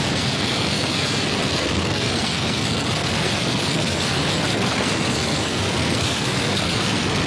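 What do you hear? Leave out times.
Strong winter monsoon wind buffeting the microphone in a loud, steady rush, over the wash of heavy seas breaking along a container ship's hull.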